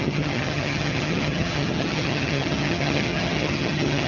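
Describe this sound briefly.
BNSF manifest freight train's tank cars rolling past close by: a steady, loud rumble of steel wheels on rail.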